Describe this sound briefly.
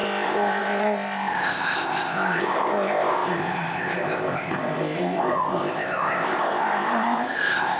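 Alpine A110 rally car's rear-mounted four-cylinder engine revved hard and lifted off over and over as it is driven through a tight slalom.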